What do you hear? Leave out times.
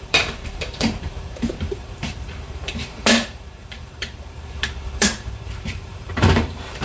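Glass food-storage containers being handled and set down on refrigerator shelves: a handful of sharp clinks and knocks.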